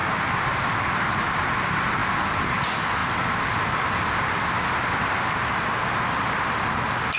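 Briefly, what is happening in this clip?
Steady outdoor background noise with faint voices, broken by a few brief sharp clicks.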